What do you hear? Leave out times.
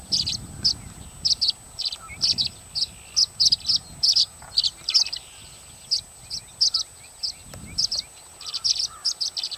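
Tree swallows chirping and twittering in a rapid, continuous stream of short high calls, made by several birds competing for a nest box.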